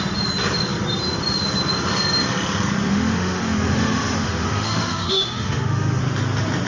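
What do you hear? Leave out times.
Steady rumble of motor traffic and engines.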